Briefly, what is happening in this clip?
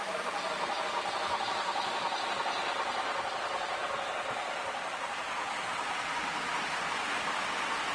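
Model trains running on a layout.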